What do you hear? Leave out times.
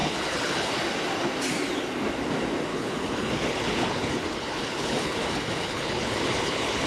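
Kotoden 1200-series electric train pulling into the station and slowing to a stop.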